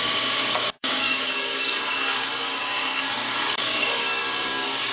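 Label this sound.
power tool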